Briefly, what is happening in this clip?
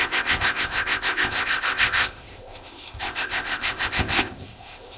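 Sandpaper rubbed back and forth by hand over a wooden cleaver handle in quick, even strokes, in runs broken by short pauses.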